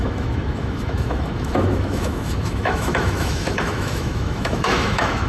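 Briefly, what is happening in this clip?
Gloved hands handling the inside of a sheet-metal charging cabinet: scattered light knocks, taps and rubbing against the panels.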